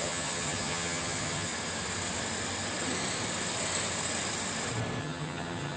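Radio-controlled drift car running on a tiled floor: a steady hiss from its electric drivetrain and hard drift tyres sliding on the tiles. About five seconds in the sound changes abruptly, losing its high hiss and gaining a low hum.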